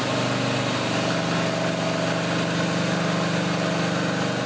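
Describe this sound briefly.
Yamaha VMax Gen II's V4 engine running steadily on a dynamometer under cruise control. Its note changes a few times as the throttle opens by itself to hold the same speed against rising dyno load.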